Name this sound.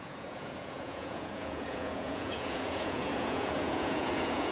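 freight train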